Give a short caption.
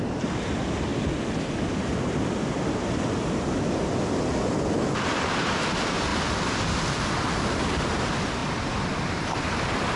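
Ocean surf washing up on the beach, with wind blowing over the microphone.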